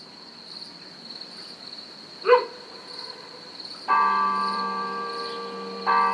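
Church bell tolling, two strokes about two seconds apart starting a little past halfway, each ringing on with a low hum under its higher tones. Insects chirr steadily behind it, and a short loud call cuts in about two seconds in.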